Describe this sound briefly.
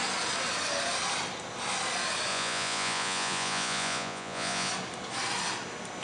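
2004 Makino S56 CNC vertical machining center working under power.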